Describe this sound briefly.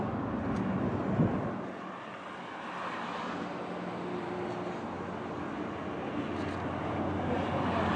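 Motorway traffic passing below: tyre and engine noise from a column of hearses with a police motorcycle escort and other cars and lorries, swelling as each group of vehicles goes by.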